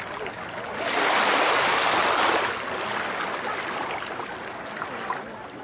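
A sea wave washing in on the shore: a single swell of rushing water that builds about a second in and dies away over a second and a half, over a low steady wash of the sea.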